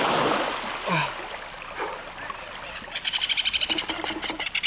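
A hooked arapaima thrashing at the surface, a heavy splash of water that fades away over the first second or so. From about three seconds in, a fast pulsing, high-pitched trill of a calling animal.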